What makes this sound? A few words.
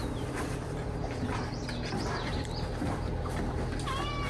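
puppy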